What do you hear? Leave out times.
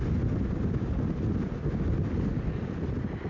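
Car driving along the road: a steady low rumble of road and wind noise, with wind buffeting the microphone.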